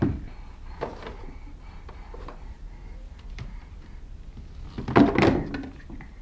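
Knocks and taps of board books being handled and pulled off a wooden shelf by a toddler, with a louder clatter about four and a half seconds in.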